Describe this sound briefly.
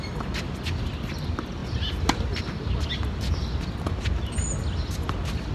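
Tennis ball hit back and forth in a rally.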